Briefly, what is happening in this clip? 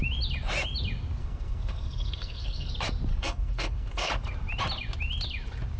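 Cordless drill driving the band-clamp screws of a rubber no-hub coupling on a PVC sump-pump discharge pipe, in short runs with clicking and rattling.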